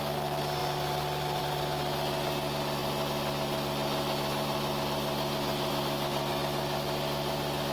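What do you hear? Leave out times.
An engine running steadily at an unchanging pitch.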